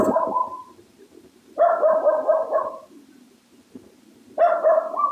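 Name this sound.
dog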